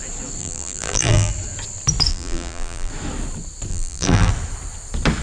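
BMX bike on a ramp: two hard knocks of the wheels landing on or striking the ramp, about three seconds apart, with lighter knocks between, over a steady high drone of insects.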